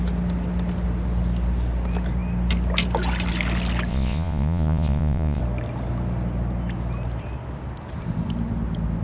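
A low, steady engine drone from distant vehicle traffic, shifting pitch a couple of times in the second half. About two and a half to three and a half seconds in come a short run of sharp clicks and light water noise, as a spinning reel is worked against a snagged line.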